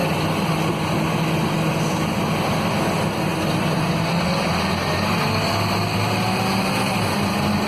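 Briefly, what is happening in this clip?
Scania DC9 five-cylinder diesel engine and ZF Ecomat automatic transmission of a Scania K230UB city bus under way, heard from inside the passenger cabin. The engine note rises and falls several times as the bus accelerates and slows.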